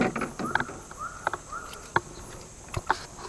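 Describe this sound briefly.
Steady high-pitched drone of insects from the riverside forest.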